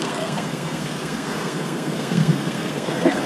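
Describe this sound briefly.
Steady wash of sea water against the rocks of a harbour breakwater.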